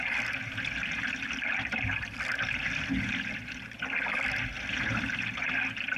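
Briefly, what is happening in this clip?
Water rushing and splashing around a canoe as a single-blade paddle drives it across a lake.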